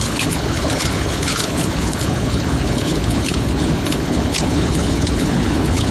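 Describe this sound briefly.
Small scissors snipping at a sea urchin's spines, a scattering of sharp clicks, over a steady low rumble of wind and surf.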